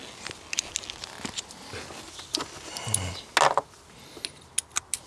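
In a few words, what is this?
wrench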